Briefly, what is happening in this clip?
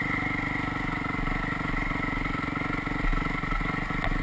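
Dirt bike engine running at steady low revs while the bike rolls over rutted ground.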